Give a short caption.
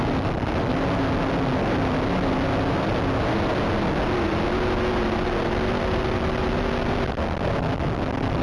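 IMCA dirt modified's V8 racing engine running hard, heard from inside the cockpit. It is loud and its pitch keeps rising and falling as the car is driven through the turns, with wind rush over the microphone.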